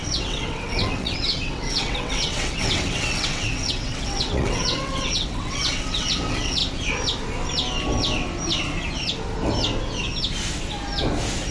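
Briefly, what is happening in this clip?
Chicks and ducklings peeping.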